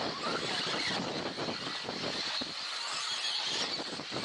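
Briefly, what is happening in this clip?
Radio-controlled off-road model cars racing around a track, a busy high-pitched motor and tyre noise that swells and fades several times as cars pass, with many short clicks and knocks.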